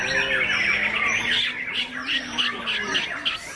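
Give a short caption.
Caged white-rumped shamas (murai batu) and other songbirds singing at once: a dense, continuous stream of rapid chirps, trills and whistles.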